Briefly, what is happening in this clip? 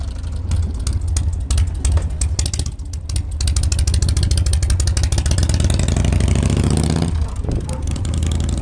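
Twin-engine vintage propeller warplane taking off: its piston engines run at full power with a fast, rhythmic propeller beat. The sound grows louder and shifts in pitch as the plane climbs away.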